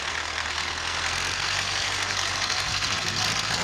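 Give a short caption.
Ursus farm tractor's diesel engine running close by under load as it hauls a loaded grass-silage trailer over the silage pile.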